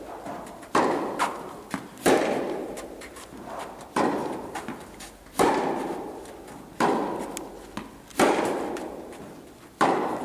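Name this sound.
tennis racket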